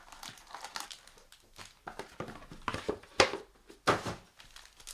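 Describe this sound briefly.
Trading-card pack wrappers crinkling and tearing as packs are opened by hand, with cards rustling and sliding between fingers. Irregular rustles with a few sharper crackles.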